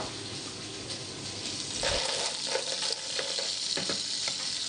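Chopped garlic frying in hot olive oil in a pan: a steady sizzling hiss that grows louder and fuller about two seconds in, with a few light clicks.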